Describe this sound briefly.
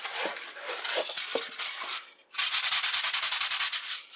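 Styrofoam packing block being worked loose and pulled out of a cardboard box, scraping and rubbing against the cardboard; a dry scrape, not the squeaky kind of foam.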